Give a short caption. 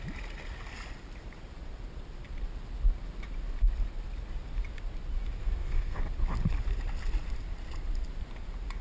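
Hooked striped bass splashing at the water's edge as it is brought in and landed by hand on the rocks, with water sloshing under a low rumble.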